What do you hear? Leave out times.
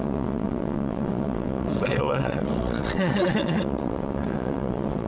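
Whipple-supercharged 5.0L V8 of a 2021 Ford F-150, heard from inside the cab.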